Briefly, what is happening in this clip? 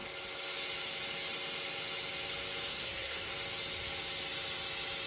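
Audi car engine idling with its serpentine (Poly-V) drive belt squealing steadily. The pulleys are aligned and the belt runs true, so the squeal does not come from misalignment or wobble.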